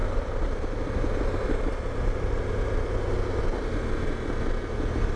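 BMW F750GS parallel-twin engine running with wind rush as the bike slows off the throttle and is shifted down from fifth to third without the clutch, using the Gear Shift Assist.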